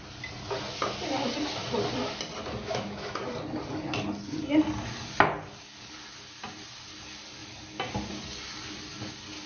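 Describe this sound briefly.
Onion and tomato paste sizzling in a pot while being stirred with a wooden spoon.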